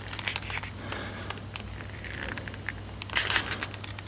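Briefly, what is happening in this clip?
Leather knife sheath being handled by hand, folded and pressed together along its glued edge: scattered short dry rustles and crackles.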